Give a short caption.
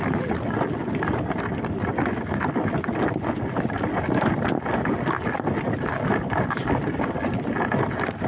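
Wind buffeting the microphone of a phone carried on a walk, a steady rough rush with many small crackles and knocks throughout.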